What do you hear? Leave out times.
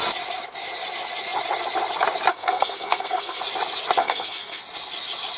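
Angle grinder with a wire cup brush scrubbing bare metal on an old frying pan: a harsh rasping over a motor whine.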